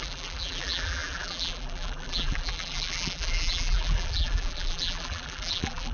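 Hand-pump pressure sprayer spraying soap onto a car in short hissing bursts, twice, over a low steady rumble, with short high chirps repeating about every half second.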